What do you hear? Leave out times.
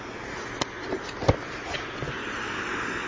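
A camera being handled close to its microphone.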